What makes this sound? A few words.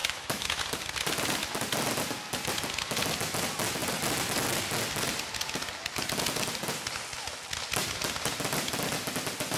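fireworks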